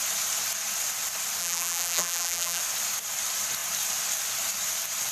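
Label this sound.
frying food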